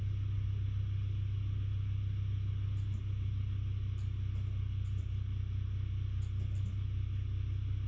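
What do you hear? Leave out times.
GhostBed adjustable bed base's massage motors vibrating with a steady low hum.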